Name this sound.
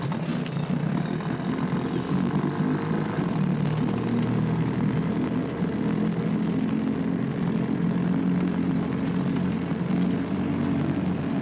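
outboard motor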